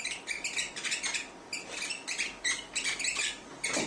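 Dry-erase marker squeaking on a whiteboard while writing: a quick run of short, high squeaks, one stroke after another.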